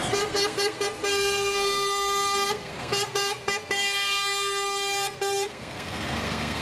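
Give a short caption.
Truck air horn sounding over the rumble of passing lorries' diesel engines.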